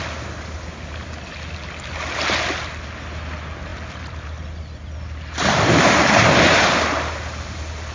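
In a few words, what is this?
ocean waves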